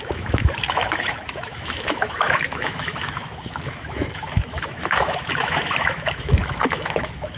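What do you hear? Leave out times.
Irregular water splashing and sloshing at the edge of a muddy pond, with scattered small knocks and some wind on the microphone.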